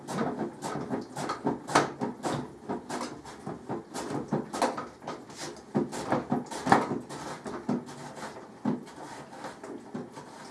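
Potato being rubbed back and forth over the cutting insert of a plastic hand dicer-slicer: repeated scraping strokes with plastic clacks, about two or three a second, the loudest about two and seven seconds in.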